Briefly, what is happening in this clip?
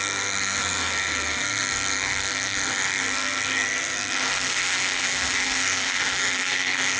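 Small handheld electric trimmer buzzing steadily as it shaves off a thick mustache, its buzz shifting slightly as it works through the hair.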